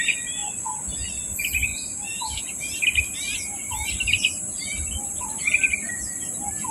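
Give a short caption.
Wild birds calling.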